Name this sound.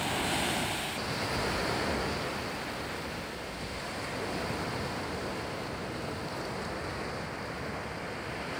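ocean waves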